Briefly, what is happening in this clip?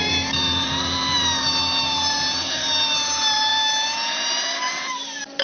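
Handheld router running and cutting along the edge of a wooden panel, its high motor whine wavering slightly in pitch under load.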